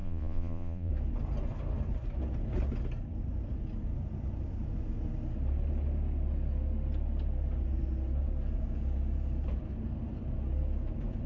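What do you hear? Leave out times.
Doosan DX55 mini excavator's diesel engine running steadily under digging load, its pitch and loudness swelling and easing as the hydraulics work the boom and bucket. Scattered short knocks and scrapes of the bucket in gravelly soil.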